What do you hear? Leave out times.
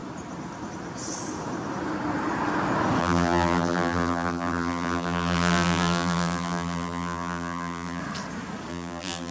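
Road traffic going past.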